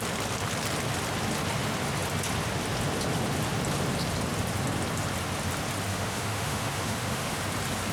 a sudden and short thunderstorm on a winter evening
tech note: Olympus LS5, builtin mics
Köln, Deutschland